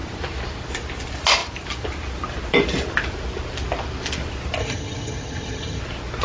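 Cooked crab legs being cracked and pulled apart by hand: two sharp snaps of shell, about one and a half seconds in and again a second later, among small clicks and crackles of shell.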